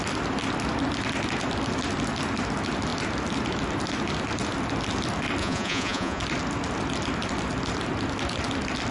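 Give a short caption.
Steady rain falling, with many individual drops tapping irregularly close by over an even hiss.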